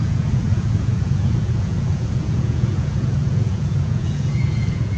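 Steady low rumbling background noise with no breaks, and a faint thin high tone briefly near the end.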